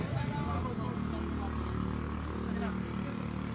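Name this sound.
vehicle engine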